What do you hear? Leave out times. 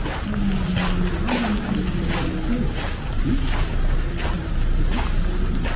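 Footsteps on a packed-earth and gravel courtyard, a steady series of soft crunching steps.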